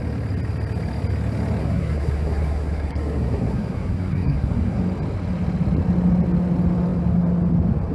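Takeuchi compact excavator's diesel engine running while the upper structure swings around on the tracks. A steady low hum grows slightly louder, and a higher drone comes and goes over the second half.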